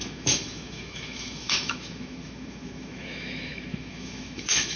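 Three sharp plastic clicks, the loudest near the end, from a spice jar's flip-top cap and the jar being handled while seasoning is shaken into a glass mixing bowl.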